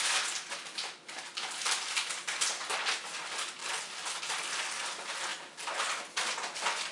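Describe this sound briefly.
Sheets of packing paper rustling and crinkling as they are pulled over and folded around a stack of dinner plates.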